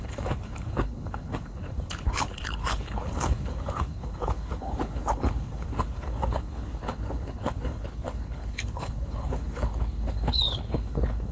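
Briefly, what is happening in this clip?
A man chewing a mouthful close to the microphone.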